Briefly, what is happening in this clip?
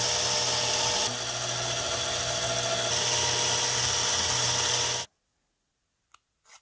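Cordless drill running steadily with a countersink bit, with a beech-wood handle piece held against the spinning bit to countersink its rivet hole.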